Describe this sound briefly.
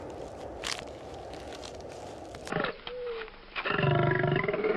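A string of separate wild animal calls cut together. It opens with the high, pitched chirping calls of cheetahs.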